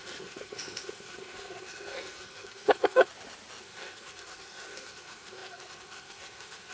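Three quick, short yips from a Eurohound sled dog about two and a half seconds in, over a quiet outdoor background.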